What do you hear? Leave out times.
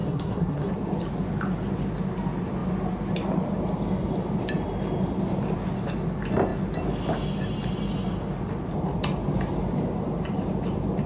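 Close-up eating sounds: a person chewing rice and fish, with wet mouth clicks and squishes scattered throughout and a few louder smacks. A steady low hum runs underneath.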